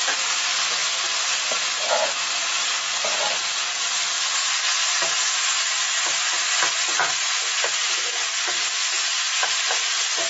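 Diced tomatoes and minced garlic frying in a pan with a faint steady sizzle, while a wooden spatula stirs them with many light, irregular scrapes and taps against the pan, busier in the second half.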